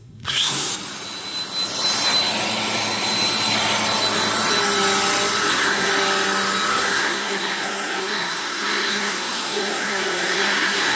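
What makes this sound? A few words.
vacuum cleaner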